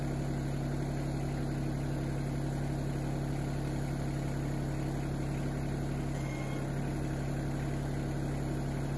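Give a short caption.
Yanmar SA324 compact tractor's three-cylinder diesel engine idling steadily while the loader is worked on the joystick.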